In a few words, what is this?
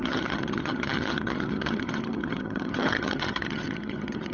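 bicycle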